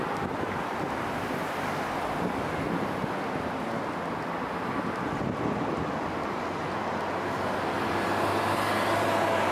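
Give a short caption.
Urban street traffic: a steady wash of passing cars.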